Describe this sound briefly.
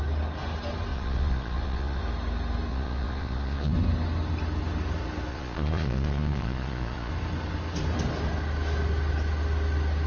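Front-loader garbage truck's engine running and its hydraulic lift arms working as the forks raise a steel commercial bin over the cab and tip it into the hopper, with a steady hum and whine. Metal clunks and bangs come from the bin and arms.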